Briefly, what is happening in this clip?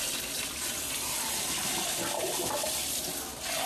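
Kitchen tap running into a sink as a ceramic mug is rinsed out.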